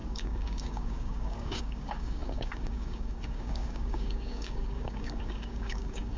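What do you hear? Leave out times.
Close-miked eating sounds: wet mouth clicks and soft chewing of cream cake, scattered irregularly, over a steady low hum.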